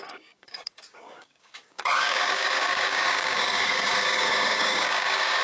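A few light clicks and knocks as a hex collet block holding a small brass part is set in a milling vise, then, about two seconds in, the milling machine runs with a steady, even noise as its end mill cuts a hex flat on the brass.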